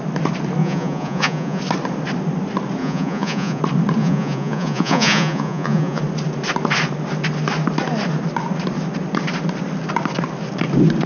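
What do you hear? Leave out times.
Tennis rally on a clay court.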